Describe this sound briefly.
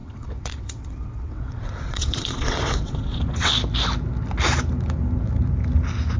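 Close-up eating of boiled lobster: shell pieces cracking and crunching between fingers and teeth, with chewing and sucking meat from the legs.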